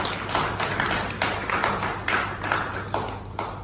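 Audience applauding: many hands clapping in a dense, irregular patter that eases slightly near the end.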